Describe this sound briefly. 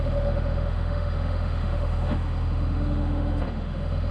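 Excavator diesel engine running steadily, picked up by a camera mounted on the moving bucket, with a steady whine over it and a few light clicks and rattles.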